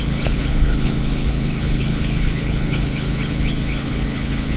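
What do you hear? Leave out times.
Zebco spinning reel being cranked on a retrieve, with rhythmic clicking and rubbing from the reel and handling, under a steady low hum.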